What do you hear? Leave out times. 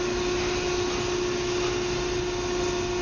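Sumitomo injection molding machine running.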